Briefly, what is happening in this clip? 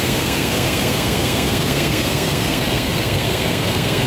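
Steady rushing of the Düden waterfall's water flowing and cascading.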